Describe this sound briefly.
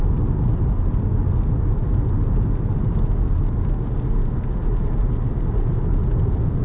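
Car driving on a rain-wet road: a steady low rumble of engine and tyre noise.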